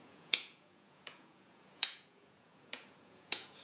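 Hand claps keeping a slow beat, one clap per quarter note: three sharp claps about a second and a half apart, with a softer clap between each.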